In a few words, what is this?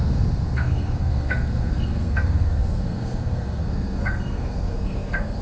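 robin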